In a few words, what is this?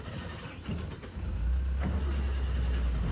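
car engine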